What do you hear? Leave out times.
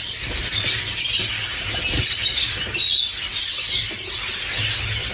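A flock of canaries chirping and singing together: a dense, continuous stream of short high chirps and trills from many birds at once.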